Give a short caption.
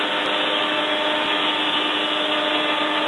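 Two spindle shapers with power feeders running together, a steady loud machine drone with several steady hum tones.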